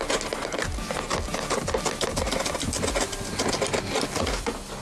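Box cutter blade sawing through the cardboard of a cereal box, a rapid, irregular run of short scratchy clicks.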